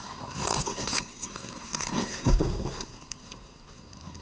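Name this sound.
fabric rustling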